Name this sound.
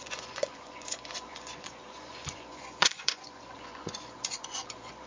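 broken glass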